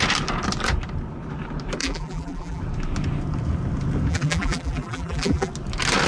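Old window tint film being steamed and peeled off car window glass: scattered crackles and rustles over a steady low hum, with a louder rushing noise near the end.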